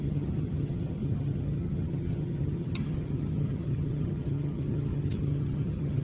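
A steady low rumble with a few faint, light clicks scattered through it.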